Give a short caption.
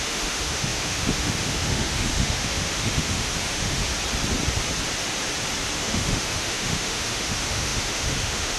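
Saluopa waterfall, a steady, loud rush of falling water with no break.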